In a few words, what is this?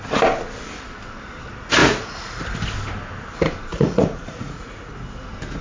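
cardboard box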